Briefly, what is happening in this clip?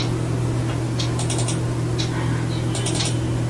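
Computer keyboard keystrokes: single clicks and quick runs of two or three at irregular spacing, over a steady low hum.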